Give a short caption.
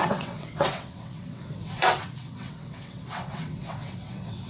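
Kitchen cookware clanking: three sharp knocks.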